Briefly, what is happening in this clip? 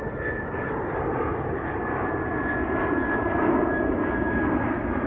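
Twin-engine jet airliner flying overhead.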